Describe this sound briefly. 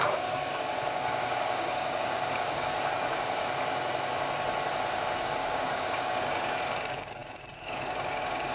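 Vertical milling machine switched on, its spindle running steadily.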